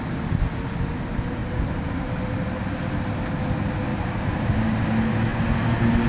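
Electric locomotive hauling a passenger train as it sets off and draws closer, its steady hum and running noise growing louder over the last couple of seconds. A short knock sounds about half a second in.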